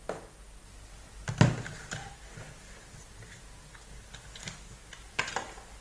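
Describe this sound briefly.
Handling noise from a plastic vacuum floor-brush housing being reassembled by hand: scattered light clicks and knocks as the motor and its wires are pressed into place.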